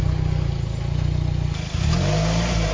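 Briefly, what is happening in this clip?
Car engine running with a low rumble, rising and falling in pitch a few times as the car creeps forward. Its tyre rolls over and crushes a row of snacks in turn (a Nutella & Go cup, chocolate wafer biscuits, wrapped lollipops), giving several sudden crackling crunches with scraping on the asphalt.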